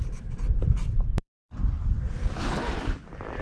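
Hand work on an angle-iron brace and its bolt, set against a wooden pallet: small metal clicks and a scraping rub. The sound cuts out completely for a moment about a second in, then returns as a rasping scrape.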